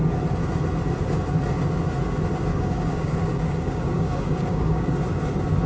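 Steady low mechanical hum with faint constant tones above it, unchanging throughout: background machine or fan noise.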